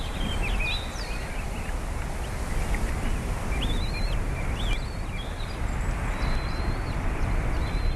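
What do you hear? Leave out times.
Wind buffeting an outdoor microphone with a steady low rumble.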